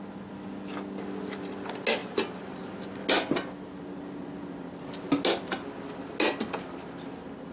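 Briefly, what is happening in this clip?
Tin snips working at the rim of an empty steel gallon paint can: sharp metallic snaps and clanks in four short clusters.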